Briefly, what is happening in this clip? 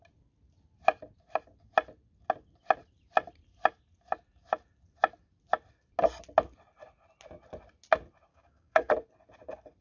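A knife chopping garlic cloves on a wooden cutting board.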